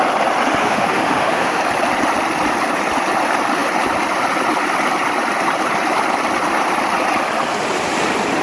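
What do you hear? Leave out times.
Stream water flowing, a steady, even rush of running water.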